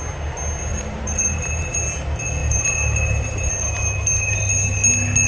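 Bells on the necks of a herd of goats clinking and ringing as the goats walk and trot about the pasture, several bells overlapping.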